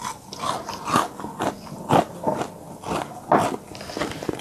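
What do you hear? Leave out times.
Close-up crunchy chewing and biting of a frozen foam sponge.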